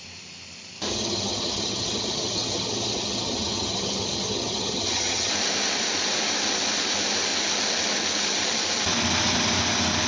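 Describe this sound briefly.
Snowmaking guns blasting a steady, loud rushing hiss of compressed air and water spray.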